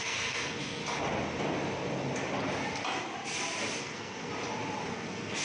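A 50 kW high-frequency PVC welding machine at work: a steady machine hum broken by about five short hissing bursts.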